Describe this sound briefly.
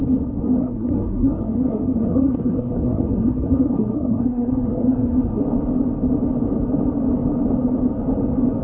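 Steady rush of wind and road-tyre noise on a road bike's action-camera microphone, riding at about 20–25 km/h.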